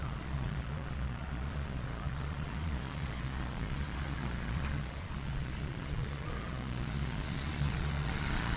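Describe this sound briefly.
City street traffic: a steady low rumble of engines and tyres.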